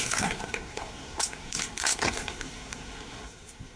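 A perfume box being torn open: faint, scattered crinkling and tearing of its packaging over the first two seconds or so, then near quiet.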